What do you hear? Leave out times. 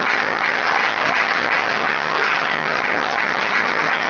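Concert audience applauding: steady, dense clapping with no pause.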